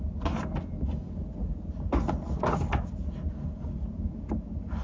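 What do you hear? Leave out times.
Pages of a paper planner being turned and pressed flat by hand: faint paper rustles and light taps.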